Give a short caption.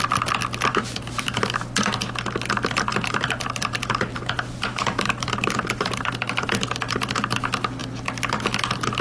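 Continuous two-handed typing on a Drop ALT mechanical keyboard with Gateron Brown tactile switches, dense fast keystrokes.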